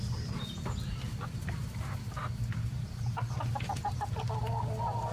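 Chickens clucking. Scattered short clucks at first, then a quicker run of short clucks from about halfway through.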